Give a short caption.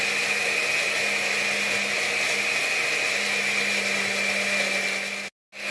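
Countertop blender with a glass jar running steadily at constant speed, puréeing roasted peppers with a little oil.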